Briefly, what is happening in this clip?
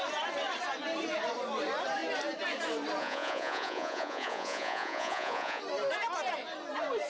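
Many people talking at once in a crowded room: a continuous babble of overlapping voices with no single speaker standing out.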